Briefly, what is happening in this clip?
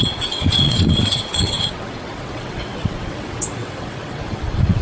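Wind chimes tinkling in a breeze, with irregular low gusts of wind buffeting the microphone.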